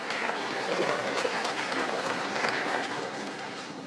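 Audience applauding, the clapping easing off near the end.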